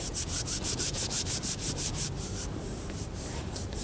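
Hands rubbing briskly together, a quick, even series of dry swishing strokes about six or seven a second that slows and thins out after about two and a half seconds.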